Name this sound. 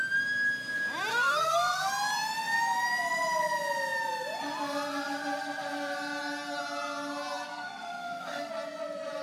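fire engine siren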